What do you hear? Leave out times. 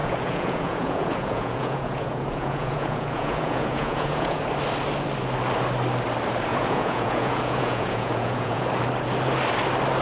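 Wind buffeting the microphone over choppy inlet water, with the low drone of boat outboard engines running underneath; the drone shifts in pitch a few times.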